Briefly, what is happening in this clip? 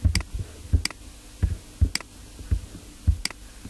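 Computer mouse clicking.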